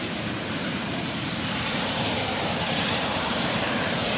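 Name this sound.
waterfall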